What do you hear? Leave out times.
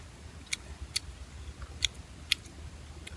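A person eating grilled catfish by hand.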